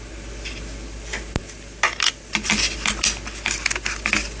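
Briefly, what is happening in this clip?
Handling noise as a taped-up SIM card adapter is fitted into the plastic SIM slot of a Nokia 3110.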